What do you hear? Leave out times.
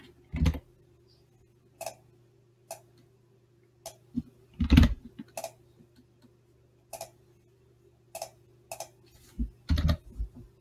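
Computer mouse clicks and keyboard key presses, single and irregularly spaced, a few of them heavier thumps.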